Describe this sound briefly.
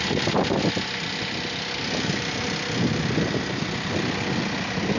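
An engine idling steadily, with a few louder low gusts of wind buffeting the microphone.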